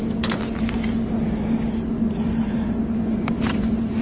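Steady hum of a large store's background, with a constant low tone, and a few light clicks and rustles of towels being handled on a metal shelf.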